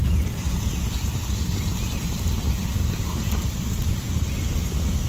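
Small wood campfire burning, with a few faint crackles over a low, uneven rumble.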